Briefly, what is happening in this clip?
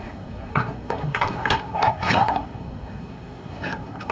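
Hard toy food pieces, a halved toy egg among them, clicking and tapping against each other and a plastic toy frying pan and plate as they are handled. There are scattered single taps.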